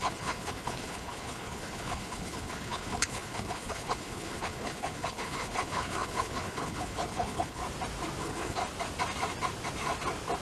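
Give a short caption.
Screwdriver tip stirring and scraping metal-loaded epoxy adhesive on a small card: a faint, quick run of small ticks and scrapes.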